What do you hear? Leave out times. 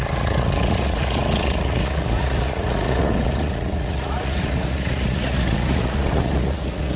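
A steady engine drone with a low rumble, with people's voices in the background.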